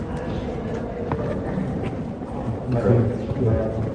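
Indistinct chatter of several people talking in the background, a little louder about three seconds in, with faint footsteps of people walking on stone paving.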